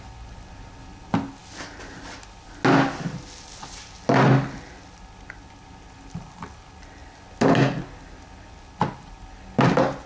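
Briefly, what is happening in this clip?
Plastic ice cubes knocking against plastic bowls and a wooden tray as a small child picks them up and drops them in to sort them: about eight separate sharp clacks at uneven intervals.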